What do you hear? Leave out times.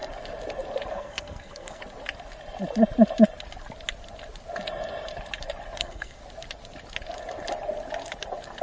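Water sloshing and gurgling against the side of a boat in repeated swells, with a few knocks.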